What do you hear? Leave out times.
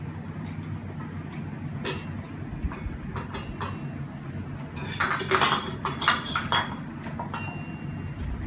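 Metal parts and hardware of a Hunter Pacific Aurora ceiling fan being handled.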